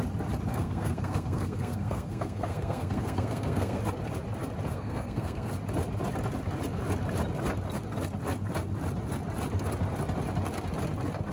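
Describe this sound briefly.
Jaw rock crusher running and crushing rock: a steady low drone with a constant rattle of knocks and cracks from the stone in the jaws.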